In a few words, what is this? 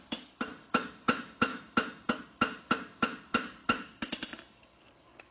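hammer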